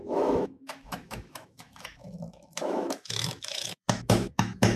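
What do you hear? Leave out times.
Small magnetic metal balls clicking and clattering as they snap together and are pressed into place by hand, in rapid runs of sharp clicks with short pauses between.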